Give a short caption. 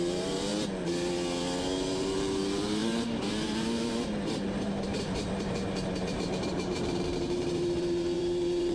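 Yamaha Banshee 350 quad's two-stroke twin engine run hard through the gears.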